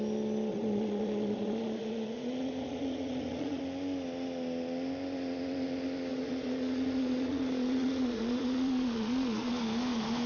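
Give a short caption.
Dodge Ram pro stock diesel pulling truck at full throttle hauling the sled.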